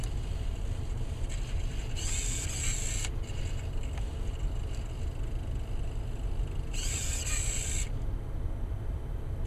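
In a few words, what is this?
servo motor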